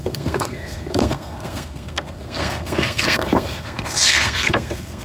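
Pages of a small booklet being leafed through: soft paper rustles and light taps, with a longer swish of paper about four seconds in and a sharp click near the end.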